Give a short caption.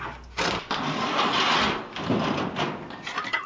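Wood being handled and worked by hand: irregular knocks and clunks.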